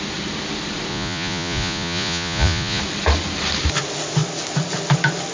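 Scrambled egg and onion masala sizzling in a nonstick frying pan while a wooden spatula stirs it. From about two seconds in, the spatula scrapes and taps against the pan, with a few dull low thuds.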